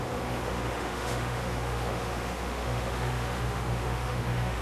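Boat engine running steadily while the boat is under way, a low even hum with wind and water noise over it.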